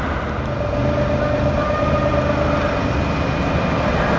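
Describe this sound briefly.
Heavy trucks, among them Scania tractor units, drive past one after another with their diesel engines running and rising and falling in pitch through gear changes. There are a few short horn toots and several sharp knocks in between.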